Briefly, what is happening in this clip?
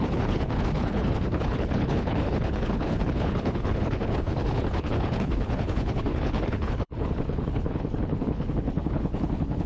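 Bell UH-1 Huey helicopter in flight, heard from inside its open-doored cabin: a loud, steady din of rotor and turboshaft engine mixed with wind buffeting the microphone.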